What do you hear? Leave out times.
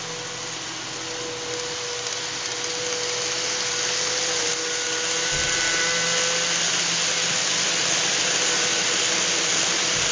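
Kato model trains rolling along plastic track.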